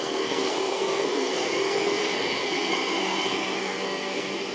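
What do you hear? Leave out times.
Steady outdoor background noise.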